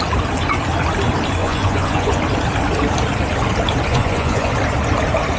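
Small stream trickling steadily, with a single knock just at the start.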